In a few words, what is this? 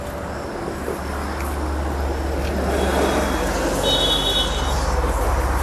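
vehicle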